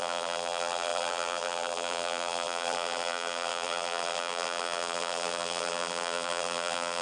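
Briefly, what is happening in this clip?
Fendt 936 Vario tractor's six-cylinder diesel engine running steadily under load while it pulls an eight-furrow reversible plough through the soil.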